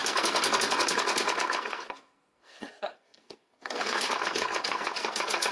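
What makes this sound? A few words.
lawn mower engine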